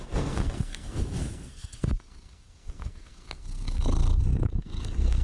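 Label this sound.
cat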